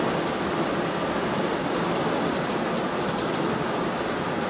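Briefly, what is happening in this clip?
Steady road noise heard from inside a car driving at freeway speed: tyres rolling on the pavement and wind rushing past the body.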